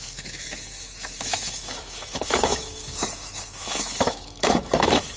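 Handling noise: scattered sharp clicks and knocks with some rustling, the loudest three coming in quick succession near the end.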